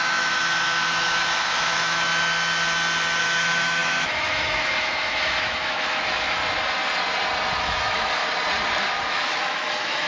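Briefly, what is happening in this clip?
Radio-controlled model helicopter hovering low, its engine and rotor making a steady whine.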